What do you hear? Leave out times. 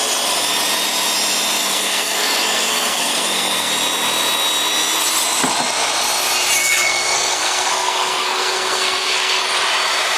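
Electric jobsite table saw starting up and ripping a rough-sawn pine board lengthwise.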